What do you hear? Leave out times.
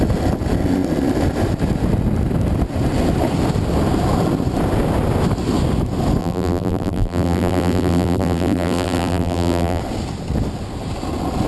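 Wind buffeting an action camera's microphone during a descent down a groomed ski piste. It is a steady, unbroken low rush with the hiss of snow under the rider mixed in.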